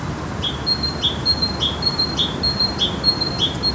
Salèrnes, France - Quarry bird, Carrière Trichard
Ambience recorded in a seldom used quarry. Wind rustling some leaves and a persistent bird loop.
Recorded on a Zoom H4n internal mics.